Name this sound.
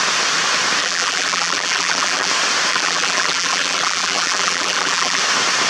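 ambient noise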